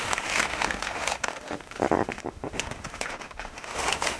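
Butcher paper crinkling and rustling as a paper-wrapped brisket is gripped and lifted in gloved hands, with a string of short sharp crackles.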